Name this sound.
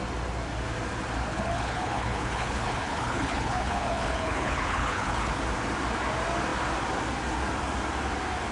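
warning siren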